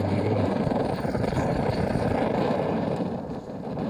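MSR Dragonfly liquid-fuel stove burner running with a steady rushing roar, its fuel valve opened up after priming has heated the burner.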